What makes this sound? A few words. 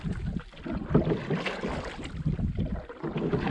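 chime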